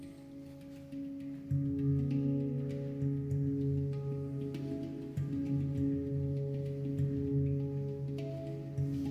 Býčí skála (a cave), Czech Republic - Handpan improvisation
The cave is rarely available for visitors as rare species of animals are living there.
Binaural recording using Soundman OKM II Classic microphones, OKM preamp and Sony DAT recorder.
1 November, 18:30